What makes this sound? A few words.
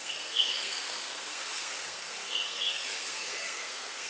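forest ambience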